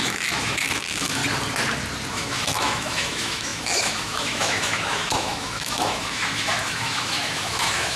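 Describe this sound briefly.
Knife cutting raw trout on a cutting board: irregular sharp clicks and scrapes of the blade with wet handling of the fish.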